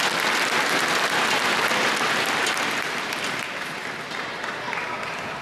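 Arena crowd applauding after a point in a badminton match, loud at first and dying away about two and a half to three and a half seconds in.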